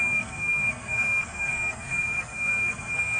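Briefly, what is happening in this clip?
NOAA 19 weather satellite's APT image signal, received by an RTL-SDR radio and demodulated as audio.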